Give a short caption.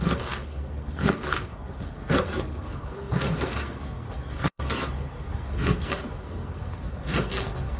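Kitchen knife chopping fresh dill on a wooden cutting board.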